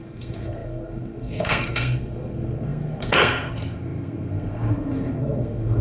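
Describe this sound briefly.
A few sharp clacks of small hard parts knocked down on a desk while a battery cell and its protection board are desoldered.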